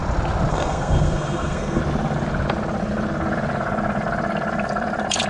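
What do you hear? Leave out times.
Small battery aerator pump on a plastic fish bucket buzzing steadily.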